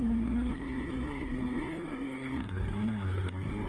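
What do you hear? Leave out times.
Pit bike's single-cylinder four-stroke engine racing on a dirt track, heard close up from a camera on the handlebar. The revs climb and drop again and again as the throttle is opened and shut through corners and over jumps, over a heavy low rumble.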